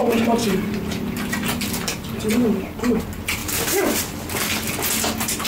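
People eating: a held "mm" hum in the first second, then a few short murmured vocal sounds, over faint chewing and mouth clicks.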